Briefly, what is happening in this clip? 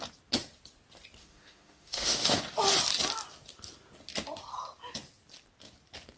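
Footsteps crunching on loose gravel and stones, in an irregular series of short crunches.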